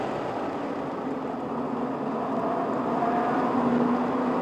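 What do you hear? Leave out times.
Car engine and tyre-and-road noise heard from inside the cabin while the car is driven on a track.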